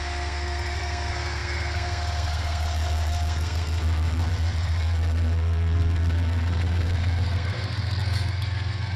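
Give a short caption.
An Amtrak diesel locomotive pulls out of the station past the platform.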